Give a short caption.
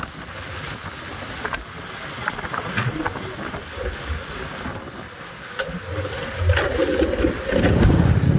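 Town street traffic: vehicle engines running, with short horn toots now and then.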